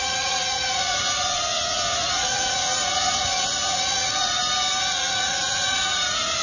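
Hover Camera Passport quadcopter hovering close by, its propellers and motors giving a steady high whine whose pitch wavers gently as it holds position and turns.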